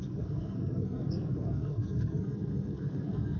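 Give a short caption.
Steady low rumble of a car on the move, heard from inside the cabin: engine and road noise while driving along a highway.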